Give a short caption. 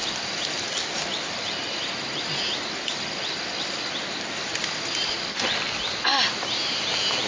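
Outdoor ambience: a steady hiss with a faint, fast, high ticking through most of it, and scattered sharp knocks and clicks.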